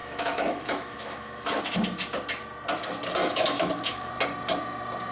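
SEM Model 0101 Sledgehammer hard drive crusher running its destruction cycle: a steady motor whine with many sharp cracks and clicks as its conical steel punch is forced into a hard drive.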